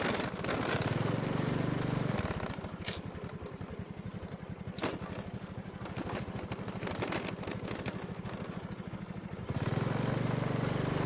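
Motorcycle engine running as it rides a rough dirt track, pulling harder near the start, easing to a lower, quieter run for several seconds, then picking up again near the end. A couple of sharp knocks stand out in the quieter stretch.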